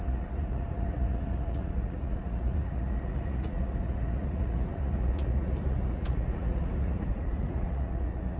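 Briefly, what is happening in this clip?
Inside a Volvo FH truck's cab: steady low engine and road rumble while driving, with a few faint scattered ticks.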